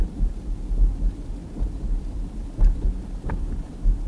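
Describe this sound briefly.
Low, uneven rumble of a car driving along at town speed, heard from inside the cabin.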